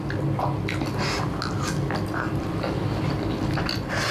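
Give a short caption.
Close-up eating sounds from a mouthful of spicy instant noodles: wet chewing and smacking clicks over a steady low hum.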